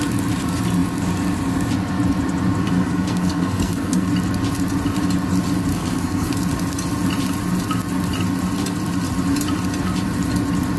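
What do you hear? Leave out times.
Small dried anchovies frying in oil in a stainless pot, sizzling steadily with scattered crackles, as a wooden spatula stirs and scrapes them against the metal. A steady hum runs underneath.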